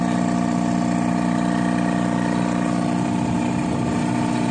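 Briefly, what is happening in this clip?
Freshly reconditioned Isuzu four-cylinder diesel engine of a Denyo generator set running steadily at constant speed, not long after being started.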